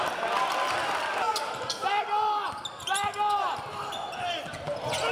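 Live basketball game in a gym: the ball bouncing on the hardwood court, with a run of short sneaker squeaks between about one and a half and three and a half seconds in, over a steady murmur of crowd and player voices.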